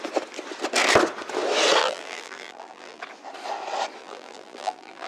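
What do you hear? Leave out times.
A cardboard gift box being cut open and unpacked.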